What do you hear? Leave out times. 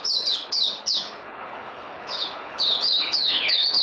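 White-eye (mata puteh) singing: long runs of rapid, high chirping notes, broken by a few brief pauses.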